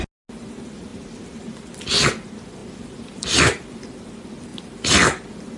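Three short, breathy kitten sneezes about a second and a half apart.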